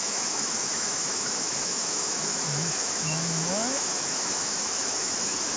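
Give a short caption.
Cicadas singing in a steady high chorus over the constant rush of river water.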